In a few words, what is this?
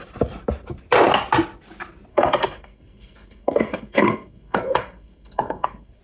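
water tap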